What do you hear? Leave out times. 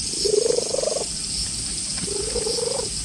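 A cat purring while being stroked.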